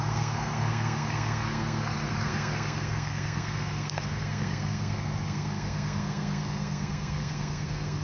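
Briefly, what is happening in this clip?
Steady low hum of an idling vehicle engine.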